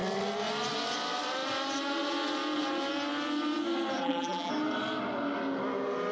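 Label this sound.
race car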